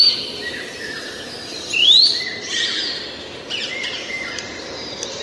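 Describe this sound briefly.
Forest bird chorus.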